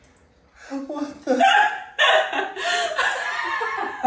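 A woman laughing hard in gasping, hiccuping bursts that start about a second in and carry on without a break.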